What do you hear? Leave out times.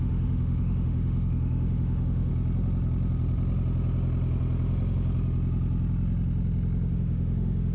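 Kawasaki Z1000 inline-four engine, swapped into a Yamaha Raptor 700 quad, idling steadily through its aftermarket silencer.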